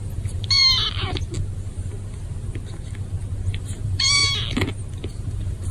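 Very young kitten mewing twice, about three and a half seconds apart. Each mew is short and high-pitched, about half a second long.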